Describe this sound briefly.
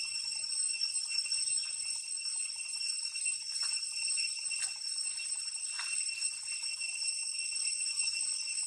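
Steady, high-pitched insect chorus, several shrill tones held without a break, with faint rustles now and then.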